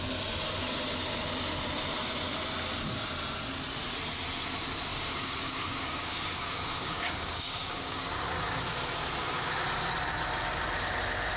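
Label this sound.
truck engine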